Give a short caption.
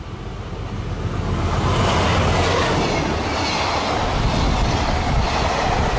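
Freight train of container wagons passing at speed.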